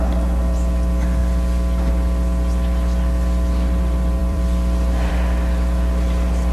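Steady electrical mains hum: a low drone with a ladder of higher overtones, from the sound system.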